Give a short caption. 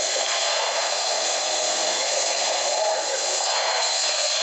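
Indistinct crowd chatter and general arena noise around a small combat-robot fight, with scattered sharp knocks throughout.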